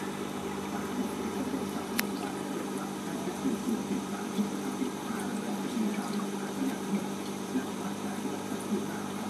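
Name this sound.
aquarium filter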